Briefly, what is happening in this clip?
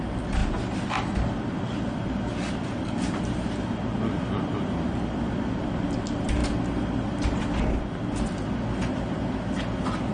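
A person eating toast: a handful of short clicks and knocks from chewing and from handling the cardboard box.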